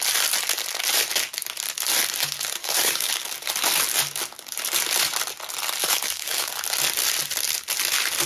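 Clear plastic wrapping around a roll of diamond painting drill packets crinkling loudly as hands pull it open and handle it, in irregular rustles and crackles.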